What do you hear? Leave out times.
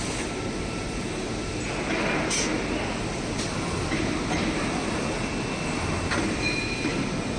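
CNC fiber laser tube cutting machine running steadily.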